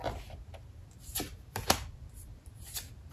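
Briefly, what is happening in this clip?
Dragon Ball Super trading cards being handled and flipped through by hand.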